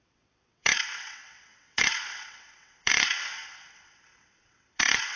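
Four rifle shots fired in quick succession: three about a second apart, then a fourth after a pause of about two seconds. Each is a sharp crack that trails off over most of a second.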